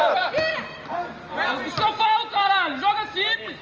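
Speech only: voices talking and calling out, with no other sound standing out.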